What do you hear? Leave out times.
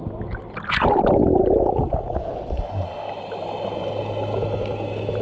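Muffled sloshing and gurgling water heard through a waterproof action camera as it moves in and out of the sea while snorkeling, with splashes knocking against the camera.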